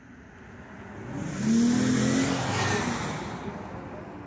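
A car driving past, its engine and tyre noise swelling to a peak about two seconds in and then fading away.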